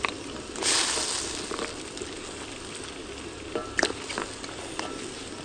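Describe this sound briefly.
Pot of fish sour soup broth boiling with a steady bubbling hiss.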